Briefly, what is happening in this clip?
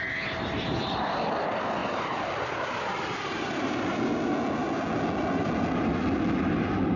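Eurofighter Typhoon jet passing overhead as it comes in to land.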